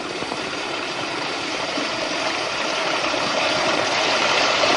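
Three jets of water falling steadily into trash barrels, a continuous splashing hiss that grows slightly louder. The jets break into drops that feed a three-stream water-drop high-voltage generator.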